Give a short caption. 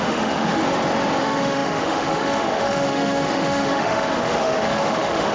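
John Deere X585 garden tractor running steadily under way, its engine and drivetrain giving an even drone with a steady whine over it.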